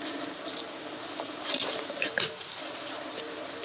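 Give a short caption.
Gloved hands handling a small plastic oil bottle and its snap-on nozzle cap. There are a few sharp plastic clicks.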